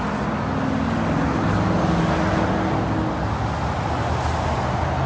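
Steady road traffic noise, with a vehicle engine hum for the first three seconds or so.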